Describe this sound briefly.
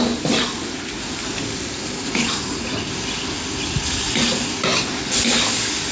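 Spatula scraping and knocking against a wok as beef, bean sprouts and noodles are tossed, over a steady frying sizzle.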